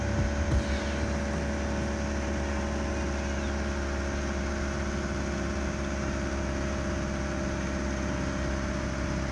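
Cabin noise of a 1969 Land Rover Santana driving at a steady speed: a loud, even engine drone with road noise. It cuts off abruptly near the end.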